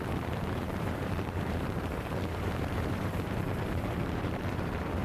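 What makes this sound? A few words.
drone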